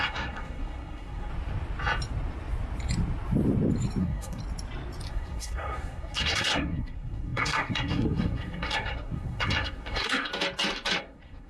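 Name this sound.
impact driver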